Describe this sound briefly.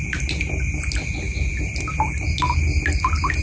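Water dripping and trickling into a plastic basin full of water: a continual run of quick, irregular plinks and small splashes. A steady high-pitched tone runs underneath.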